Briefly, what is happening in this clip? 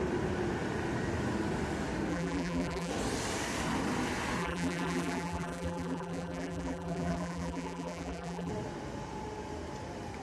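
Street traffic on a rain-wet road.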